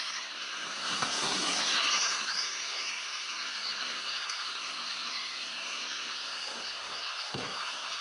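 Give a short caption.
Hornby A4 OO gauge model steam locomotive running fast, its DCC sound decoder playing rapid steam-exhaust chuffing and hiss through the small onboard speaker, mixed with wheels running on the track.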